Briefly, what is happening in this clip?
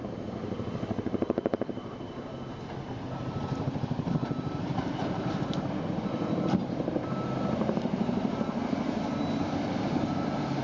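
Tandem-rotor Chinook helicopter running overhead.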